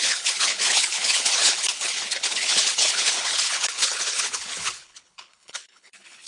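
Sheets of paper being flipped and flapped loudly, a dense crackling rustle for about five and a half seconds, then a few soft rustles. Near the end a set of steady tones begins.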